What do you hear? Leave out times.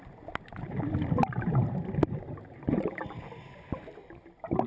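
Muffled underwater water noise heard through a waterproof camera housing: sloshing and gurgling bubbles.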